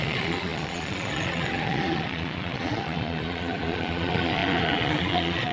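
Steady road traffic and street noise, an even mechanical rumble and hiss with no single engine standing out.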